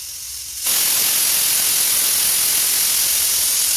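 Aluminium pressure cooker's weight valve venting steam in a steady hiss, which swells sharply louder about half a second in: the cooker's whistle, the sign that it is at full pressure, counted to time the rice.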